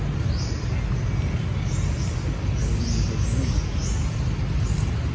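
Outdoor ambience: a steady low rumble with a series of short, high chirps from a small calling animal, coming irregularly, a few a second at times.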